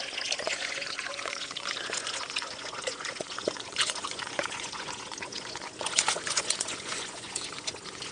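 Potato and sweet potato chips going into a cast iron camp oven of rice oil, the oil sizzling steadily with scattered crackles and pops.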